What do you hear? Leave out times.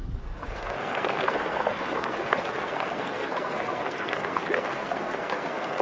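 Mountain stream flowing steadily.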